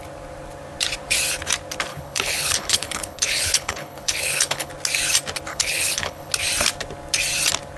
Peeling a vegetable with a vegetable peeler